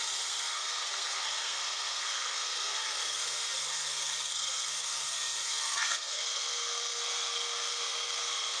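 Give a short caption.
Vertical band saw in a sawmill running steadily through a teak log, a continuous high-pitched hiss and whine of the blade in the wood.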